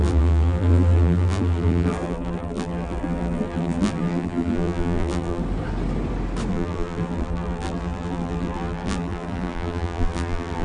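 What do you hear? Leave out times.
Outdoor city ambience.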